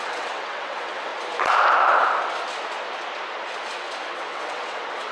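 A cricket ball struck once by a cricket bat, a single sharp crack about one and a half seconds in that echoes briefly around the indoor hall, over a steady background noise of the hall.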